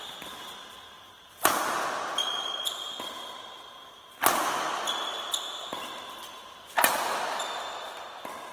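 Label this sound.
badminton racket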